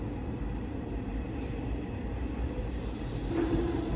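Hanshin 9000 series electric train running at speed, heard from inside the passenger car: a steady rumble of wheels on rail with a faint steady hum, growing a little louder about three and a half seconds in.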